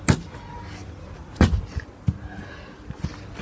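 A bottle being bashed against concrete to burst it open: two hard impacts about a second and a half apart, then a few lighter knocks. The bottle holds, only holed and not popping.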